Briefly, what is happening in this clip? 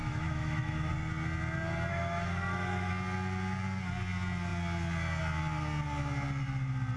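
Yamaha sport bike's engine at track speed, heard from the bike's own mount with wind rush, its note repeatedly climbing under acceleration and dropping through shifts and braking into corners.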